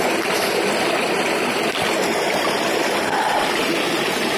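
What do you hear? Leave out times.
Shallow rocky mountain stream running over stones, a steady trickling rush of water.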